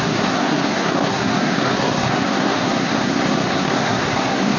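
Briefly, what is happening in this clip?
Piper PA-28-140's four-cylinder Lycoming engine and propeller running steadily on the ground.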